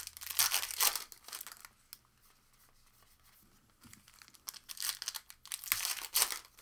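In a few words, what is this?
card pack wrapper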